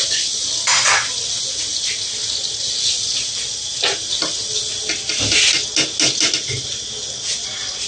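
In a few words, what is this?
room tone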